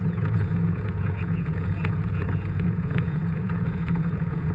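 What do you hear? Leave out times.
Steady low rumble of wind and tyre noise picked up by a GoPro on a moving mountain bike, with scattered small clicks and knocks from the bike.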